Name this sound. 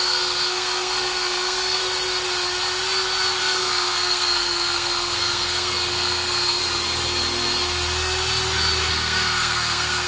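electric drill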